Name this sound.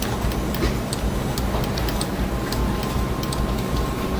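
computer mouse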